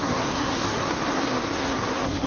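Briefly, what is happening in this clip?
Tricopter's brushless motors and propellers whining steadily in flight, with wind rushing past the onboard camera.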